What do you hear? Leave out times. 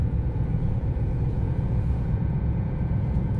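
MAN Lions City NL323 city bus's diesel engine and drivetrain running while the bus is under way, a steady low rumble.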